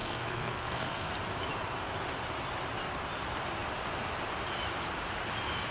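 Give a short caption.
Steady high-pitched chorus of insects trilling without a break.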